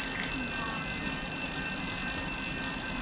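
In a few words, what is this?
whine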